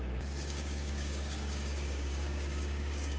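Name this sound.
tractor engine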